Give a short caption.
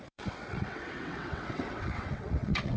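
Skateboard tricks on concrete.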